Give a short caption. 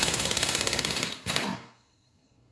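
Pneumatic impact wrench hammering lug nuts loose on a car wheel.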